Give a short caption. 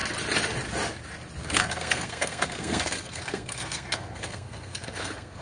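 Rustling and crinkling of a white woven plastic sack being handled, with irregular light clicks and knocks throughout.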